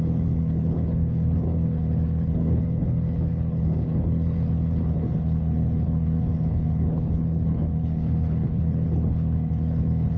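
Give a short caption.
Motor of a wooden pirogue running steadily under way, a constant low drone that holds the same pitch throughout.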